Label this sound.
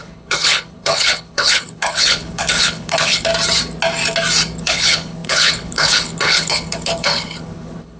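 spoon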